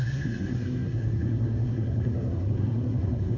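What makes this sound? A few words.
car engine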